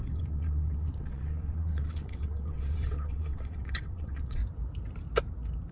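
Close mouth sounds of someone chewing a blueberry cake donut with streusel topping: soft wet chewing clicks, with one sharper click about five seconds in, over a low steady hum.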